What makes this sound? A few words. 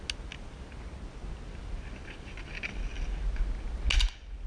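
shotgun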